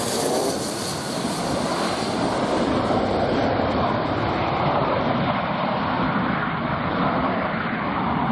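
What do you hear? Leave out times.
F-35 Lightning II's single Pratt & Whitney F135 jet engine as the fighter passes low.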